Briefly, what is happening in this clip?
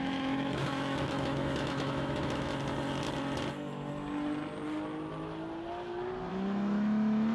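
Turbocharged 3.8-litre Ford Barra inline-six in an XW Falcon drag car running hard, its pitch climbing, dropping back and climbing again several times. A high whine rises alongside it.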